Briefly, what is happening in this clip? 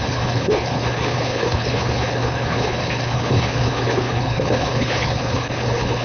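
Bathroom sink tap running steadily into the basin.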